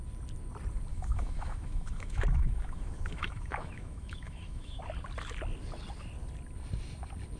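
Someone wading through shallow, muddy rice-paddy water among rice plants, with irregular splashing and sloshing steps; the loudest splash or bump comes about two and a half seconds in.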